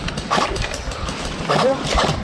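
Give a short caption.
Airsoft guns firing.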